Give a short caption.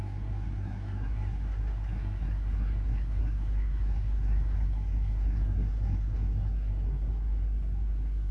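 2022 Chevrolet Corvette's 6.2-litre LT2 V8 idling steadily, with no revs.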